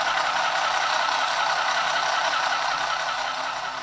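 Handheld single-thread sewing machine running on its mains adapter: its small electric motor buzzes with a fast, even clatter of the needle, then dies away and stops at the end.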